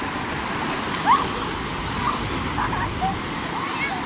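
Surf breaking steadily on a sandy beach, with short high shouts and squeals from bathers in the water, the loudest about a second in.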